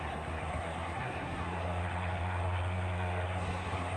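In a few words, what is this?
machine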